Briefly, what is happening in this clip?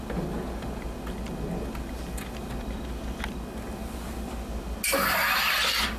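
Home soda maker carbonating a bottle of soda.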